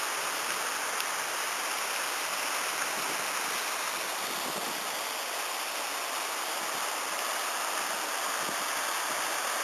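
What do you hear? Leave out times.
Water of the Bagnolo torrent cascading down a small rocky waterfall: a steady, unbroken rush.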